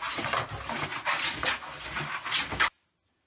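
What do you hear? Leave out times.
Hand plane shaving across a wooden tabletop.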